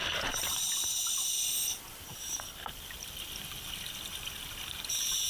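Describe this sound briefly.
Scuba regulator exhaust bubbles heard underwater.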